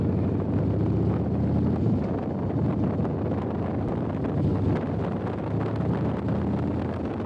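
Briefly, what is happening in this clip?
Wind rushing over a phone's microphone on a moving motorcycle.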